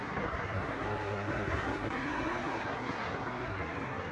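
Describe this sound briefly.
Steady outdoor rush of wind on the microphone mixed with the hum of distant traffic on the road below, with no distinct single event.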